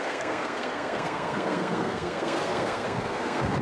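Steady wash of surf on a sandy beach, with wind buffeting the microphone in a low rumble near the end.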